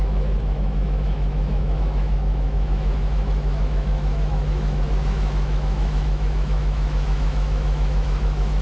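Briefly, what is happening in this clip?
A sportfishing boat's engines running under way with a steady low drone.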